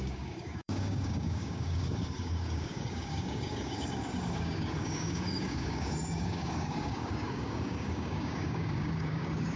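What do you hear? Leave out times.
City bus diesel engines running as the buses pull away and drive through street traffic, over a steady traffic rumble.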